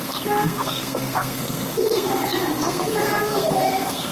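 Guinea pigs squeaking faintly, a scattering of short, soft calls.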